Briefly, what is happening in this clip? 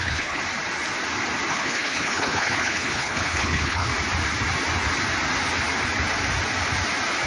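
Torrential rain pouring down in a steady, dense hiss.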